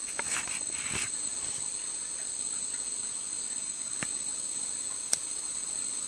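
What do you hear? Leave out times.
Steady, high-pitched chorus of insects buzzing in several overlapping tones, with scattered clicks and rustles from hands working close by.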